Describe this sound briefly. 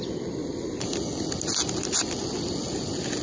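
Camping stove burner running steadily under a pot of water not yet at the boil, a low even rushing.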